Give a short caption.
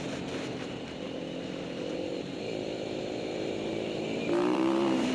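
Dirt bike engine being ridden, its pitch climbing and dropping back over and over as the throttle is opened and closed.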